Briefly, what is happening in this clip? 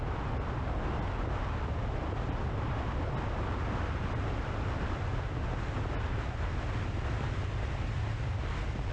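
Alfa Romeo Spider on the move: its engine runs steadily under a continuous rush of wind and road noise.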